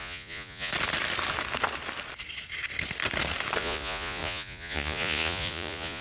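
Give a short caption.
Glitter-coated blocks of reformed gym chalk crushed and broken apart in the hands: dense crunching and crackling, in several bouts with short lulls between.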